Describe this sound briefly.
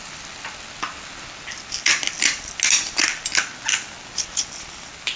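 Silicone spatula stirring and scraping soft scrambled eggs in a nonstick frying pan, with light sizzling and many small ticks.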